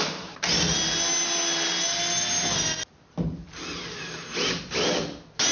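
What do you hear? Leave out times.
Cordless drill running in repeated bursts, a steady whine that stops and starts many times, pre-drilling holes through wooden trim and plexiglass so the plexiglass does not crack.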